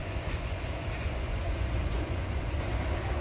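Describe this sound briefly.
Heavy diesel engine of construction machinery running steadily, a low rumble.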